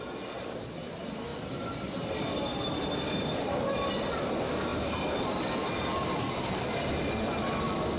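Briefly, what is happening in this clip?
Vintage IRT Lo-V subway cars (built 1916–1925) pulling into the station: steel wheels rolling over the rails with a steady rumble, and several high-pitched squeals that come and go as the train slows.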